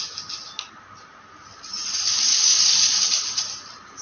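Small electric motors and gearing of homemade RC cars driving on a concrete floor, a hiss with a faint steady whine and a few light clicks. It grows louder about two seconds in and fades again shortly before the end.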